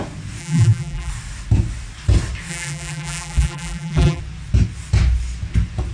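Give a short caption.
Dough being rolled with a wooden rolling pin and pressed flat by hand on a baking mat on a countertop: soft rubbing with irregular light knocks of the pin and hands on the counter.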